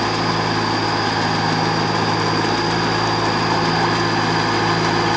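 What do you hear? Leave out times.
Small tractor's diesel engine running steadily as it works a flooded rice paddy on steel cage wheels, with a thin, steady high tone over it.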